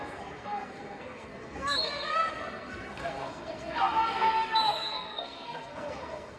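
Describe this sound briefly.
Voices shouting and calling out over crowd chatter, echoing in a large gymnasium.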